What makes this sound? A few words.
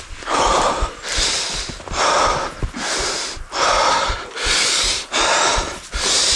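breathing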